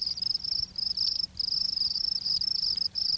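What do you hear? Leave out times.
Cricket chirping.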